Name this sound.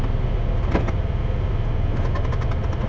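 wheel loader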